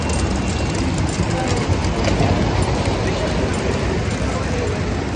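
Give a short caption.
Busy city street ambience: a steady rumble of road traffic from passing cars and buses.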